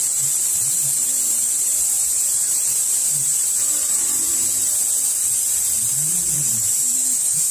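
CNC milling machine cutting the optic pocket into a steel Glock pistol slide with an end mill: a steady high whine and hiss, under which low motor tones repeatedly rise and fall in pitch as the table moves.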